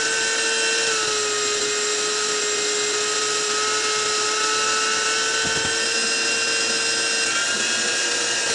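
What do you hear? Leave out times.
A handheld electric power tool running continuously at high speed.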